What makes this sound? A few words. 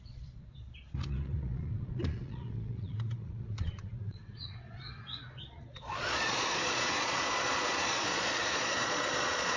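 hair dryer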